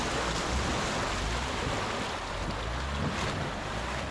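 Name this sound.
jeep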